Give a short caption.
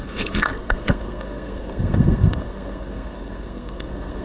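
Small clicks and crackles of tools being handled on a workbench.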